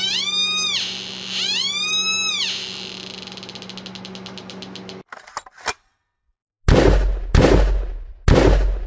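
Transistor oscillator's speaker tone sweeping up and then down in pitch three times, its pitch following the light on the circuit's photoresistor, then breaking into a fast series of clicks that stops abruptly. After a short pause come four loud booming hits about a second apart, each dying away.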